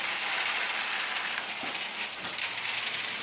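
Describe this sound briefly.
OO gauge model freight train, a GBRf Class 66 diesel model hauling container wagons, running along the track: a steady whirring rattle of wheels and motor with a few sharp clicks.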